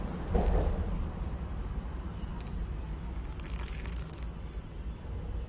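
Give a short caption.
Hot water poured in a thin stream from a gooseneck kettle into a glass of tubruk coffee, over a steady high chirring of crickets and a low rumble.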